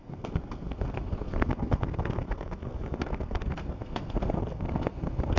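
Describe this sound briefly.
Wind buffeting the microphone held out of a moving train's carriage window, in irregular gusts over the train's running noise on the rails.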